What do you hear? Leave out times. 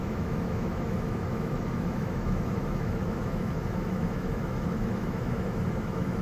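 Steady low rumbling noise with a fainter hiss over it, unchanging throughout, with no bird calls, pecking or other distinct sounds standing out.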